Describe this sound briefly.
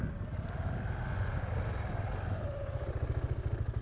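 KTM Duke motorcycle engine running while the bike is ridden, its pitch rising and falling again and again with the throttle. It is heard through a helmet-mounted camera over a steady low rumble.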